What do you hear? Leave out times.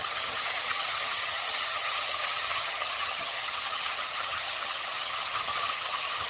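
Hot grease sizzling and bubbling in a cast-iron pot on a gas burner.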